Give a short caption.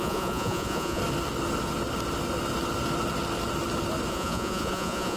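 Steady drone of an aircraft's engines heard from inside the cabin, with a constant hum tone over a rushing noise.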